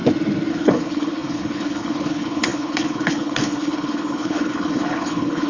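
A small engine running steadily at an even pitch, with a few sharp knocks and clicks as the corn cannon's metal barrel is handled; the loudest knock comes about half a second in, and a quick run of four clicks comes about halfway.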